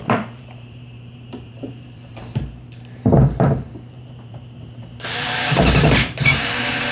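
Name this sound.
electric screwdriver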